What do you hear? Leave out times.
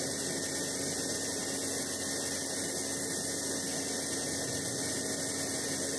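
Electric vacuum pump of a mobile bucket milking machine running steadily, a constant mechanical drone with a steady tone, while the milking cluster is on the cow.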